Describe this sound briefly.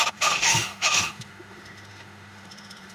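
Cloth rustling and sliding in several short bursts as fabric is handled and smoothed on a sewing machine table, with a few light clicks and a steady low hum underneath.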